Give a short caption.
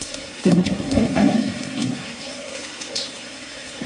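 Rain falling steadily.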